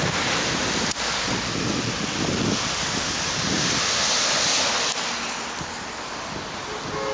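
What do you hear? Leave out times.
Traffic driving past on a wet, slushy road, tyres hissing on the wet surface.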